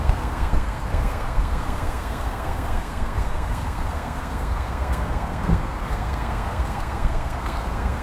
Calle Einstein, Madrid, España - Parking
It was recorded at the university parking. We can hear at the beginning how someone closes the door of a car, the sound of traffic present throughout the recording and also other sounds like voices of people talking and the sound of stepping on the leaves since it was recorded on autumn and there were lots of fallen leaves.
Recorded with a Zoom H4n.
Madrid, Spain, 6 December 2018